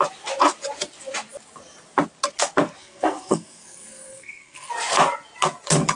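Kitchen knife slicing watermelon on a plastic cutting board: irregular sharp knocks and crunches as the blade cuts through the rind and strikes the board, with a short pause a little after the middle.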